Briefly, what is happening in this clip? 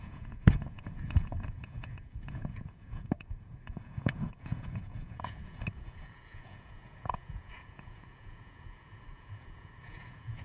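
A firefighter handling a fire hose and nozzle up close while moving over dry ground.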